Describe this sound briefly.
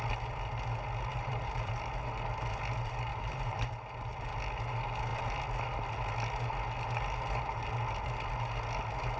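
Steady rush of wind and road rumble on a handlebar-mounted GoPro while a bicycle rolls along a paved path, with an occasional sharp click.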